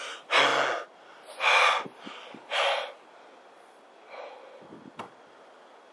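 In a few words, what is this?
breathing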